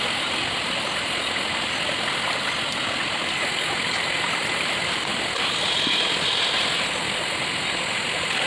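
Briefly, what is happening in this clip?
Steady rushing outdoor background noise.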